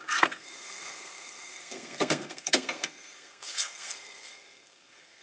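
Light clicks, taps and rustles of hands handling a small die-cast toy car and a sticker being fitted to its back window, in three short clusters.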